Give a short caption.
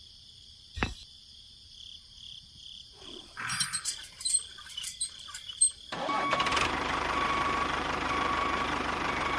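Engine sound for a toy tractor: a few sharp clicks as it starts.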